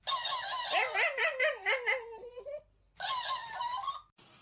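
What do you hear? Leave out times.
Shiba Inu whining and howling in high, wavering tones, in two bursts.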